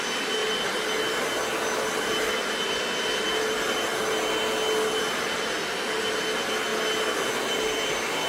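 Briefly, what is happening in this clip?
Hoover FloorMate hard-floor wet cleaner running steadily, its suction motor giving a steady hum with a high whine over the rush of air.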